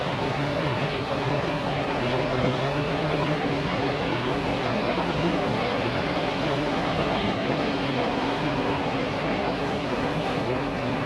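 Steady, even rushing rumble of model trains running on a large layout, with no separate clicks or horn.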